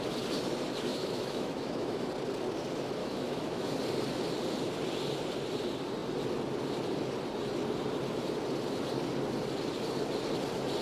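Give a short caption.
Strong dust-storm wind blowing hard, with wind buffeting the microphone.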